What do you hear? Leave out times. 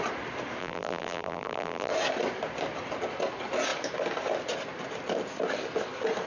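A cardboard box and its folded cardboard insert being handled and pulled apart: rubbing and scraping with many irregular small clicks and taps.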